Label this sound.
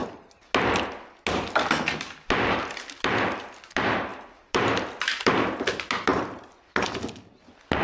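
hammer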